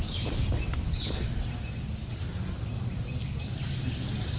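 Outdoor rural ambience: a steady low rumble with a few faint, brief high chirps, likely birds, and a couple of short hissy rustles in the first second or so.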